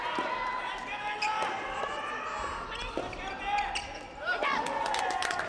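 A soft tennis rally on a wooden indoor court: the rubber ball is struck by rackets and bounces on the floor several times, each a sharp pop. Long, drawn-out shouts from the team benches run underneath.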